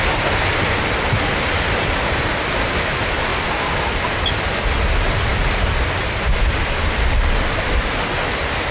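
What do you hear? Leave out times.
Rain falling steadily, a continuous hiss.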